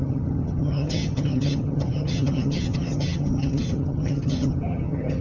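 Rubber inflation bulb of a manual blood pressure cuff squeezed rapidly by hand, a quick run of short airy hisses about three a second, pumping the cuff up for a reading. The pumping stops a little after four seconds in.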